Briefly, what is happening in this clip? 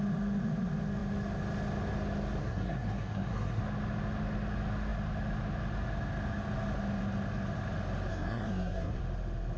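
Harley-Davidson Dyna Low Rider's air-cooled V-twin running under way at track speed, with wind rushing past.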